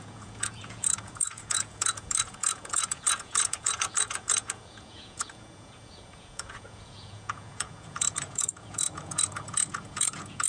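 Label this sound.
ratchet wrench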